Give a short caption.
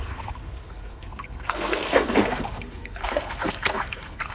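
Shallow water splashing and sloshing in irregular bursts as a person wades and gropes in it with her hands for fish.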